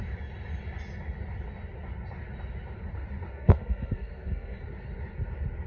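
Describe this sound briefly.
Freight train's tank cars and covered hoppers rolling past on steel rails: a steady low rumble of wheels on track, broken by a few sharp knocks.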